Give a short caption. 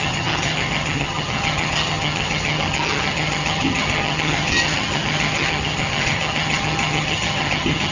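A steady engine-like machine hum, with a few sharp clicks and knocks from a tyre being worked on a tyre-changer machine.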